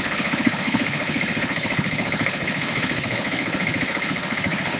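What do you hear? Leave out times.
Small gasoline engine of a hydraulic log splitter running steadily, warming up after a cold start in freezing weather without starting fluid, its oil still thick.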